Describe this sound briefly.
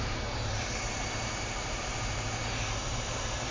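Hot-air rework station blowing steadily: a continuous rush of air over a low hum, its nozzle heating a shield can on a circuit board.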